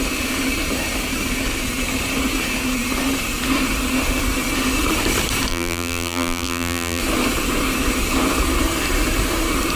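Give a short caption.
Mountain bike rolling along a dirt singletrack: steady tyre-on-dirt and drivetrain noise mixed with wind on the camera.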